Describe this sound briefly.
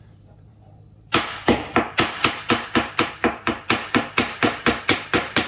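Kitchen knife cutting peeled aloe vera gel on a plastic cutting board.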